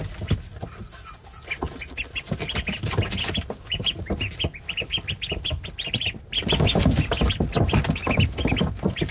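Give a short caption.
11-day-old ducklings peeping, many short high chirps one after another.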